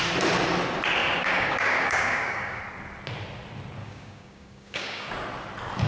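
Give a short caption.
Table tennis ball clicking sharply off bats and the table, with voices and shouts ringing out in a large echoing hall.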